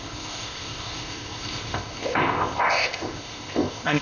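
Onion and tomato-paste filling sizzling softly in an aluminium pot. About two seconds in comes a sharp knock, the loudest sound, followed by a short clatter of kitchenware.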